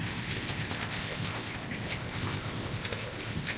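Sea water sloshing and trickling against a wooden outrigger boat, with a few short knocks about half a second in and near the end.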